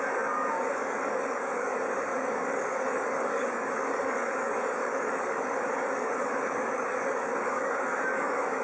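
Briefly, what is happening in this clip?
Steady, dense buzzing hum of a swarm of Japanese honeybees in the air as the swarm gathers to a hive box that the queen has entered.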